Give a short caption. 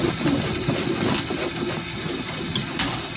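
Kitchen tap running onto a mesh strainer being rinsed in a stainless steel sink, with a few sharp clicks.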